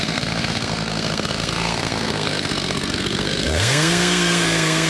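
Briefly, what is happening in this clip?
Two-stroke chainsaw cutting into the base of a larch trunk. It idles.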